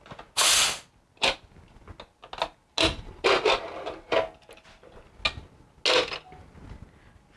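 Scattered metal clicks and knocks from handling a pressure cooker, with two short hissing bursts, one about half a second in and one about six seconds in.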